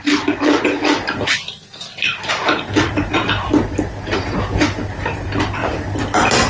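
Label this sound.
chewing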